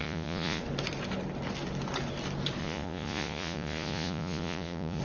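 Paper taco wrapper crinkling and crackling as it is unwrapped and handled, many small crackles in quick succession, over a steady low hum.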